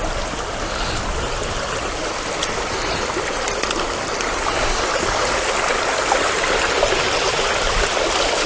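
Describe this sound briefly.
Moorland stream running steadily, a continuous rush of water.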